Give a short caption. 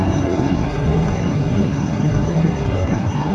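Steady rumble of a train in an underground metro station.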